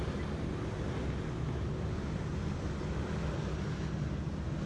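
Steady wind buffeting the microphone on a sailing yacht under way, with water rushing past the hull.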